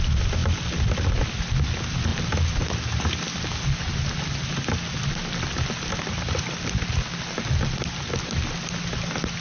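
Steady rain falling on the lake and the boat, with scattered sharp ticks of drops striking close by and a low uneven rumble underneath.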